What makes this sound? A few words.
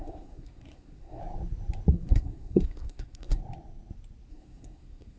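computer mouse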